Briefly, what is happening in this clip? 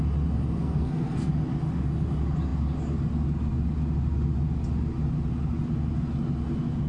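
Low, steady drone of a LiAZ 5292.67 city bus's YaMZ-53624 engine, heard from inside the moving bus.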